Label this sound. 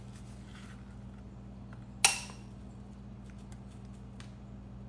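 power driver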